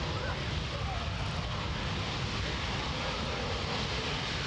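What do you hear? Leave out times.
Boeing C-17 Globemaster III's four turbofan jet engines running steadily and loudly as the transport taxis on the ramp.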